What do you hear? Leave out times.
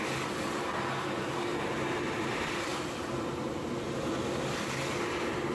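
AIR-WOLF M 426 automatic hand dryer blowing steadily with hands under its outlet.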